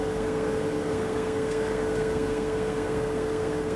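A steady electrical hum: one constant mid-pitched tone with a fainter lower one over a low hiss, with only a couple of very faint ticks.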